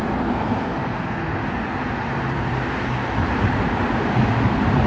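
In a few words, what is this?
background noise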